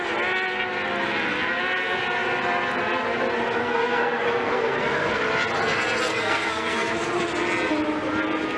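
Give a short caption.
600cc racing motorcycles passing through a corner, several engine notes overlapping, climbing and falling in pitch as the riders work through the gears.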